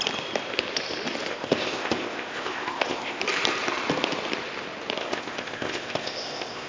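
Several soccer balls being dribbled on an indoor court floor: a busy, irregular patter of ball touches and running footsteps, with a few short high squeaks from shoes on the court near the start and again near the end.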